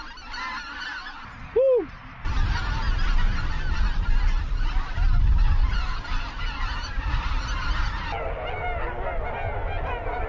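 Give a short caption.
A large flock of wild geese honking continuously as they take off and fly overhead, many calls overlapping into one dense clamour.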